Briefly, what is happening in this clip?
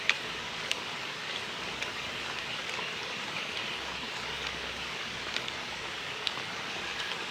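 Steady hiss of water from a small stream running among rocks, with a few light ticks.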